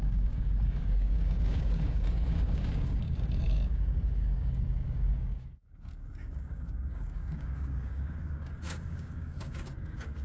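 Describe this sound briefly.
Four-wheel drive pushing through deep snow: the engine under load and the tyres make a steady low rumble, with scrapes and knocks as snow is thrown against the vehicle.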